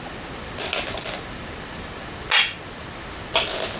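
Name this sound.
Go stones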